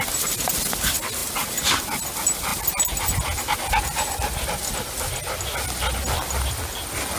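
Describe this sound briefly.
Dogs panting.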